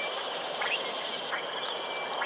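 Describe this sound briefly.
Chorus of frogs and insects at a waterhole: a steady high pulsing trill over a hiss of background noise.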